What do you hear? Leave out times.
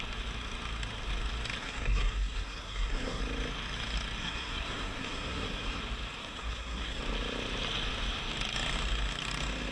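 KTM dirt bike's engine running as it rides down a rocky gravel track, with heavy wind rumble on the microphone.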